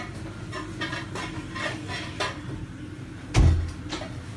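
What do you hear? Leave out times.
Kitchenware being handled: scattered clinks and knocks of dishes, jars and cutlery.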